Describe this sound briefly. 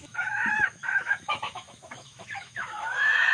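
Young red junglefowl calling and clucking.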